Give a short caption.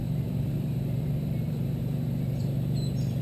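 Steady low hum.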